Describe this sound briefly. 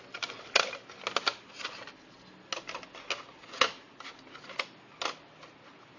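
Irregular clicks and knocks of hands working on an LED TV's main board, pressing plastic wire-harness connectors into their sockets.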